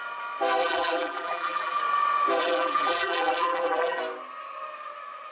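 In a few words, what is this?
train horn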